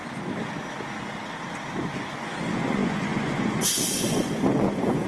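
Ford Super Duty tow truck's engine running under load as it pulls a car out on its wheel lift, getting louder from about two and a half seconds in. A short, sharp hiss of air about three and a half seconds in.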